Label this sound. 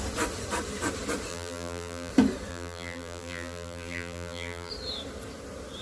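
bee smoker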